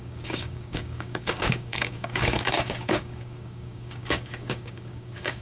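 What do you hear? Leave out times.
Plastic VHS clamshell case being handled and opened: a run of sharp clicks and snaps.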